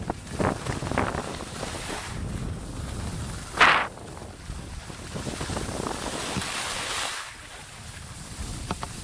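Wind buffeting the microphone while skiing downhill, a steady low rumble, overlaid by the hiss of skis scraping and carving on groomed snow, loudest in one sharp scrape about four seconds in.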